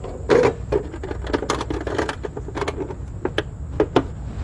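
Light clicks and knocks of a stainless steel transformer box being handled as its hinged cover is swung shut and pressed closed, with a louder knock about half a second in and two sharp clicks near the end.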